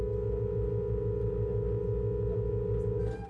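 Pipe organ holding a loud sustained chord: two close high notes beating against each other over deep, pulsing bass notes. The chord cuts off a little over three seconds in, and the hall's reverberation dies away.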